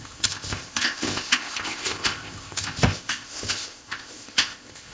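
Irregular knocks and clatter of someone rummaging through kitchen cabinets and drawers, doors and drawers bumping open and shut.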